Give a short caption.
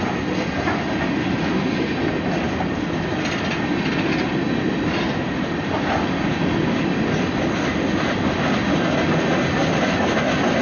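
Coal hopper cars of a freight train rolling past, their steel wheels clicking over rail joints in a steady clatter.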